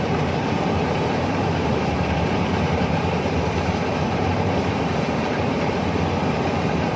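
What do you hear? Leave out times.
Iseki HC80P rice combine harvester running steadily as it cuts and threshes rice: a dense mechanical clatter over a low engine hum.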